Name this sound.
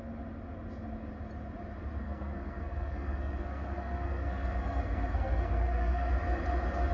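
freight train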